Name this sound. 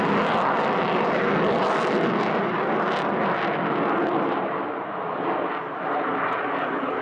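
jet engine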